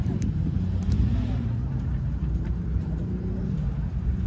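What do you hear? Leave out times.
Off-road vehicle's engine revving up and down while it labours through a mud obstacle, its pitch rising and falling.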